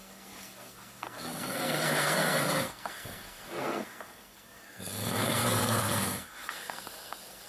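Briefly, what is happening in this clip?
A sleeping man snoring.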